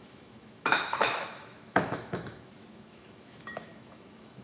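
Stainless-steel pot and kitchen utensils clinking and clattering as they are handled and set down at the sink: a sharp pair of clanks about a second in, another at two seconds, and a faint clink near the end.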